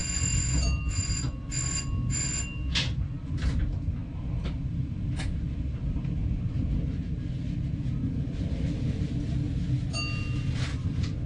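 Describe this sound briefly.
Passenger train running, heard from the driver's cab: a steady low rumble with occasional sharp clacks.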